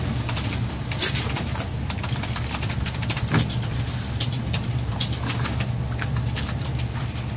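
Pen nib scratching across card stock in short strokes while inking line work, with a couple of louder taps about one and a half and three and a half seconds in, over a steady low hum.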